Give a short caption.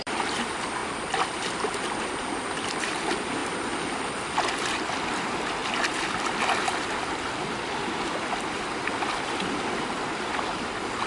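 Steady rush of flowing river water.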